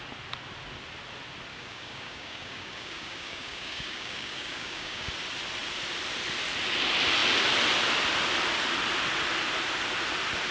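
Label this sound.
car tyres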